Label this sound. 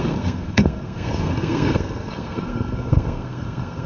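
toggle switch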